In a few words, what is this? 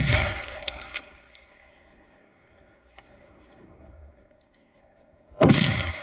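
rifle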